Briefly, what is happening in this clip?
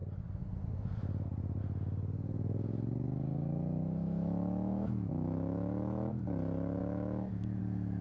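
Yamaha sport bike's engine pulling away under throttle, rising in pitch.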